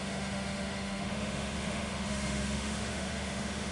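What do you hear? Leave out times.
Volvo wheeled excavator running steadily while its boom-mounted flail mower head chews through hedge branches.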